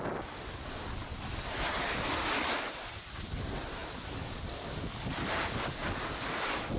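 Snowboard edges scraping and hissing across the snow while carving turns, mixed with heavy wind buffeting on the microphone. The scraping hiss swells twice, with the turns.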